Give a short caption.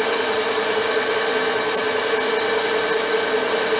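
Metal lathe running, turning down a round steel bar with a cutting tool.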